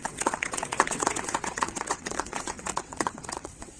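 A small crowd applauding, with dense, irregular hand claps that die away near the end.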